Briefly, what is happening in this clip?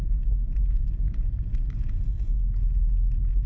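Steady low rumble of a car's engine and tyres on the road, heard from inside the cabin while driving slowly in city traffic.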